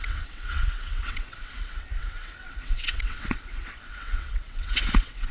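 Muffled rumbling and rubbing against a GoPro camera's housing as a fallen skier shifts about in the snow. A sharp click comes about three and a half seconds in and another about five seconds in.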